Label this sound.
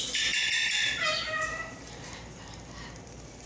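cockatoo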